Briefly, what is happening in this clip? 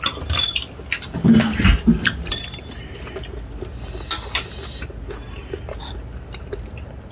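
People chewing mouthfuls of ramen noodles with stir-fried suritchwi greens, with small mouth and utensil clicks throughout.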